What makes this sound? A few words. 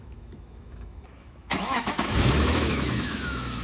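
car engine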